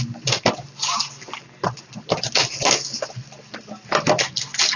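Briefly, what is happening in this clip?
Foil and plastic wrappers on packs of baseball cards crinkling and tearing as the packs are ripped open and the cards pulled out by hand. It is a quick, irregular run of crackly rustles.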